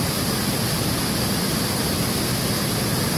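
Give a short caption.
Steady rush of river water flowing, an even noise that does not change.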